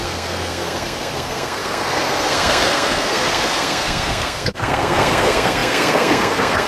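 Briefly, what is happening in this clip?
Wind on the microphone and water rushing past a sailboat under sail.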